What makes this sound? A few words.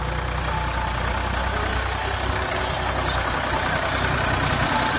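tractor engine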